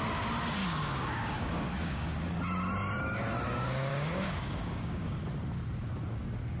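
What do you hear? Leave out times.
Drift car's engine revving up and down hard as it slides around the curve.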